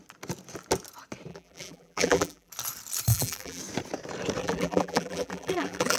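Keys jangling on a keyring as a key is worked at the tape of a cardboard action-figure box, then the box flap being pulled open and the packaging handled with scraping and rustling.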